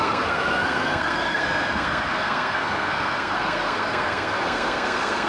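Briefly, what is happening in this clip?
UK emergency vehicle siren wailing in slow rising and falling sweeps over traffic noise.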